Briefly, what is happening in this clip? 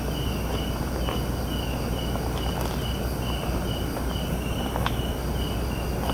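Crickets and other night insects chirping.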